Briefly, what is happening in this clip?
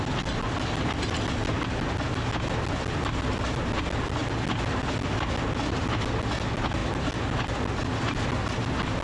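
New Holland Hayliner 317 hay baler running while baling, with the Massey Ferguson 178 tractor's engine driving it.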